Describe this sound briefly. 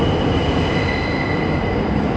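Queensland Rail suburban electric train running along the tracks, a steady noise of wheels on rail.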